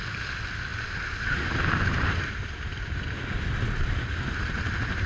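Wind rushing over a skydiver's helmet-camera microphone during parachute descent under canopy: a steady low rumble with a higher hiss that swells briefly about one and a half seconds in.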